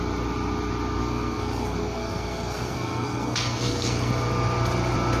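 Steady low hum with several fixed tones. About two thirds of the way in there is one sharp click, followed by a few brief hissy scrapes.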